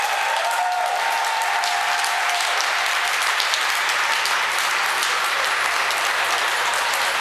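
Crowd applauding steadily, a sustained clatter of many hands clapping.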